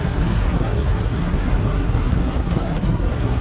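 Steady wind rumble on the microphone of a racing cyclist's camera while riding at speed, with a faint click about two and a half seconds in.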